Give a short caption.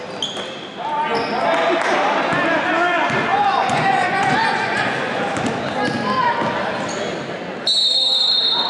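Basketball dribbled on a hardwood gym floor amid crowd voices echoing in the hall.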